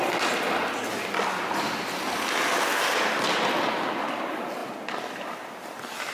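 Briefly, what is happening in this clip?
Hockey goalie's skate blades scraping across the ice in repeated pushes and hard stops. Each is a sudden hiss of shaved ice that fades out.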